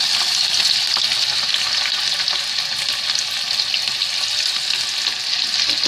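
Freshly added chopped onions sizzling in hot mustard oil in a kadhai: a steady frying hiss with many small crackles and pops.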